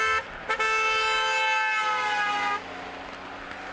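Car horn sounded by a passing blue Renault Clio V6: two short toots and then a long blast lasting about two seconds, its pitch sagging slightly as the car goes by. After the horn stops, the car's engine is heard more quietly as it drives away.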